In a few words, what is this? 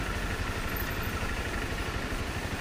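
motorcycle engine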